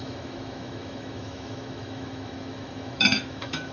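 Water simmering in a stainless steel pot over a steady low hum from the kitchen appliances. About three seconds in, a sharp ringing clink of metal on the pot as the strainer lid over it is lifted away, followed by a lighter tap.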